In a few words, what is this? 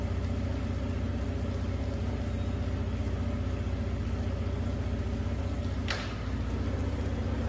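outboard motor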